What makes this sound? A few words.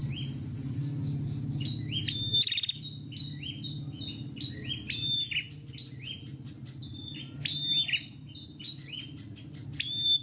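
songbird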